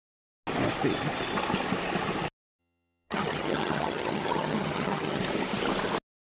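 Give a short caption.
Shallow creek water running and gurgling steadily over rocks.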